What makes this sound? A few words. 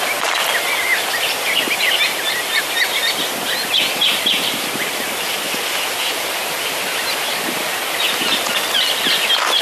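birds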